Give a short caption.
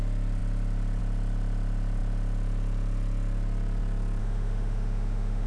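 Two 15-inch Rockford Fosgate P3 subwoofers playing a loud, steady deep bass test tone from a car stereo.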